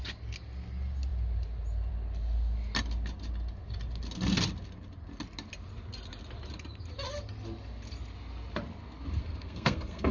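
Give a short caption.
A bunch of keys jangling.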